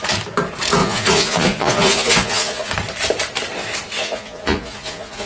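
Bernese mountain dog eating from a stainless steel bowl, its mouth and food clinking and rattling against the metal in quick, irregular clicks.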